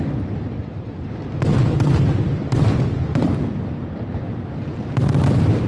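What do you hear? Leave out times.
Aerial firework shells bursting overhead.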